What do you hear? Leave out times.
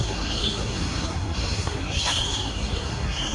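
Many birds chirping and calling in quick, short notes, over a steady low hum of outdoor background noise.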